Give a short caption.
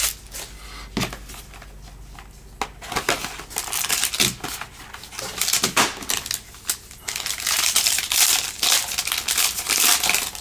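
Foil trading-card pack being crinkled and torn open by hand, with a cardboard box being handled.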